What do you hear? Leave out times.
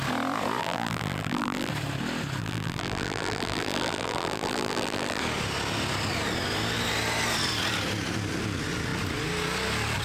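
Off-road motorcycle engines running and revving as the bikes ride past on a muddy trail, the pitch repeatedly rising with the throttle and dropping back.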